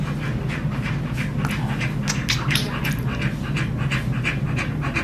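Dog panting with quick, evenly spaced breaths.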